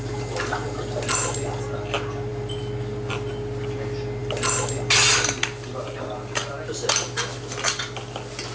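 Metal diving equipment being handled: irregular metallic clinks and clatter, with a short loud hiss about four and a half seconds in, over a steady low hum.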